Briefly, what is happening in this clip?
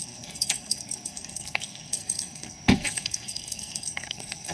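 Metallic jingling and clinking, like keys or dog-collar tags.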